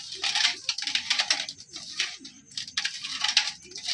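Hands mixing cut fish pieces with salt and lemon in a stainless steel bowl: irregular wet squelching and clicking of the pieces against the metal.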